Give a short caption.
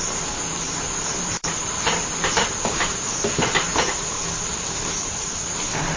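Wooden spatula stirring thick dal in a nonstick pan.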